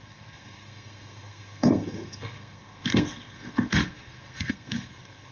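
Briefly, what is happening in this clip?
A few sharp knocks as the metal bathtub drain flange is handled and set down.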